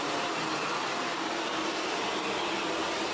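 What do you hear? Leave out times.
Upright vacuum cleaner running steadily as it is pushed back and forth over carpet, its motor giving a constant whine.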